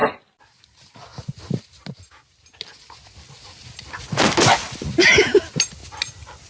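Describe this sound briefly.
An English bulldog barking.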